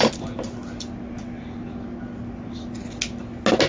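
Sewing shears snipping through a stack of folded satin ribbon: a sharp cut right at the start, a couple of fainter clicks, then a loud double snip near the end.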